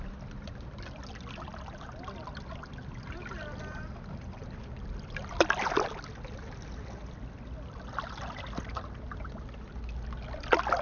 鼻頭角, Ruifang Dist., New Taipei City - Tide
Hot weather, Tide, Visitor
Sony PCM D50
New Taipei City, Taiwan, 12 July 2012